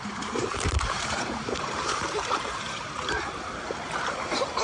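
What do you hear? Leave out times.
A person jumping into a pool.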